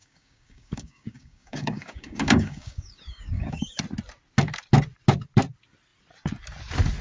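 A car door being opened, with a short falling squeak, then a series of sharp knocks and thuds as someone climbs in and settles into the seat.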